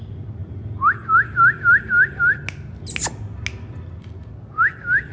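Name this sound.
parakeet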